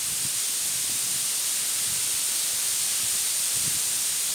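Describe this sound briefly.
Water pouring down the Mumlava waterfall into its pool: a loud, steady rushing noise.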